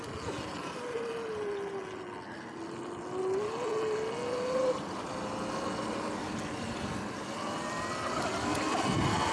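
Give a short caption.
Sur-Ron X electric dirt bike's motor and drivetrain whining as it rides.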